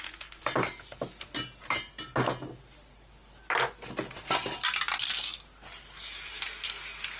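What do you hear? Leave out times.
Spray paint art at work: an aerosol spray can rattling as it is shaken, short hisses of paint spraying, and clinks of cans being handled.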